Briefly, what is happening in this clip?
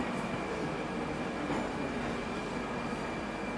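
Metrowagonmash 81-740/741 "Rusich" metro train running, heard from inside the car: a steady rumble of wheels and running gear with a thin, steady high whine over it.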